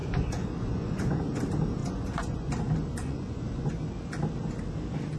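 Light, irregular plastic clicks and rubbing as a green plastic valve trigger assembly is hand-threaded onto PVC pipe fittings, with one sharper click about two and a half seconds in.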